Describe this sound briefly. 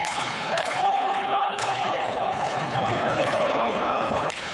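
Indoor hockey play in a reverberant sports hall: players shouting and calling out, over repeated sharp knocks of sticks and ball on the wooden floor and side boards.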